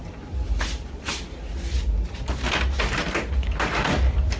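Handling noise from a phone being carried: a low rumble with a few soft knocks and rustles at uneven intervals, the sharpest about four seconds in.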